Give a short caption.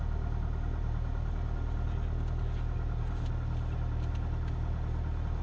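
Cessna 172's piston engine and propeller running steadily, heard from inside the cockpit.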